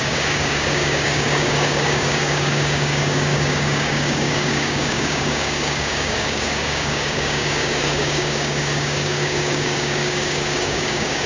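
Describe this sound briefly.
WashTec SoftCare2 Pro rollover car-wash gantry spraying water over a car: a loud, steady hiss over a constant pump hum.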